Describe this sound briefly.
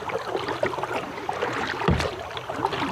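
Rain pattering on a plastic kayak's deck and on the river surface, a dense, steady crackle of drops.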